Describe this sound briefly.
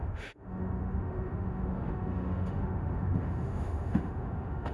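Steady low rumble of a big-rig truck's engine.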